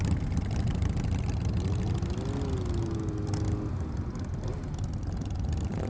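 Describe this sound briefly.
Motorcycle engines running steadily at low speed in a dense group ride, the rider's own 2013 Kawasaki Ninja 636 among them, heard as a constant low drone through a helmet-mounted camera with some wind noise.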